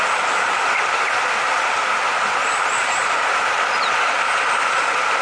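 Steady rush of stream water, with a few faint, short, high chirps now and then.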